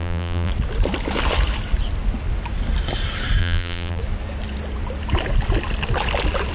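Wind rumbling on the microphone over sea water sloshing at the shore, with a few small clicks and taps scattered through.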